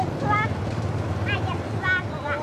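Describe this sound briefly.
Monkeys, macaques, giving short, high, rising squeaks.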